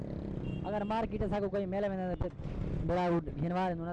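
A man's voice talking over busy street traffic, with motorcycle and car engines running close by.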